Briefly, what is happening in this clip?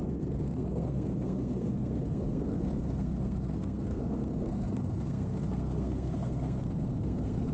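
Boat under way at speed: twin outboard motors running steadily, mixed with wind buffeting the microphone and water rushing past the hull.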